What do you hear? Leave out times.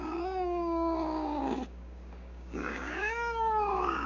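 Domestic cat yowling: three long, drawn-out meows that rise and fall in pitch.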